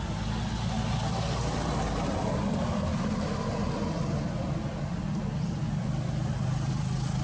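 Steady engine rumble with a hiss over it, like motor traffic, growing louder near the end.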